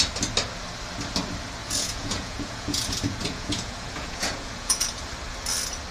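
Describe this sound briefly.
Irregular metallic clicks, clinks and short scrapes as garage door spring hardware is handled and worked on by hand.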